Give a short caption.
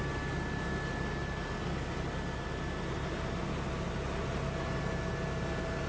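Helicopter in cruising flight, heard from inside the cabin: a steady low rotor and engine drone with two thin, steady whining tones over it.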